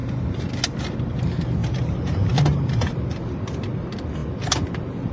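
Steady low rumble of a car's cabin, with a few sharp clicks and taps from the hand-held phone being moved, one with a dull thump near the end.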